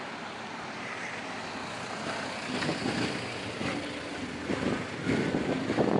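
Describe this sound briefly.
Road traffic passing on a wet, snowy street.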